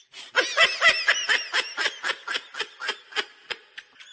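High-pitched laughter in quick, even pulses, about four a second, starting about half a second in and stopping shortly before the end.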